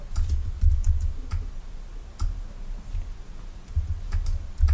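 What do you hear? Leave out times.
Scattered, irregular clicks of a computer mouse and keyboard, with a low rumble coming and going underneath.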